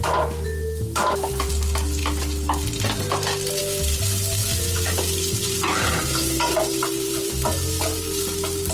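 Pasta and sausage frying in a nonstick pan while being stirred with a wooden spatula: steady sizzling with frequent short scrapes and taps of the spatula against the pan.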